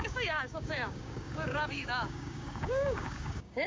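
Voices talking over the low rumble of a small open vehicle in motion, with wind buffeting the microphone. The rumble cuts off abruptly near the end.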